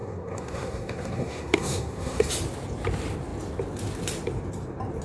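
Handling noise while unpacking: a sharp clink of red dishes knocking together about one and a half seconds in, then several short rustles of shredded paper packing filler as hands move through it.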